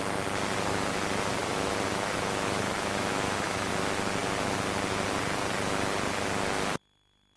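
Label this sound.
static noise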